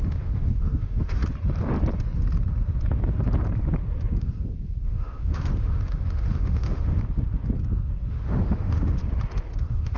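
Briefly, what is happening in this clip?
Mountain bike riding fast down a dirt trail: wind buffeting the camera microphone over the rumble of the tyres, with constant rattles and knocks from the bike over the bumps.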